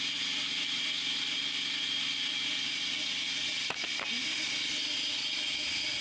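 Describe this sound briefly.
Engine of a home-made lumber mill running steadily at a constant speed.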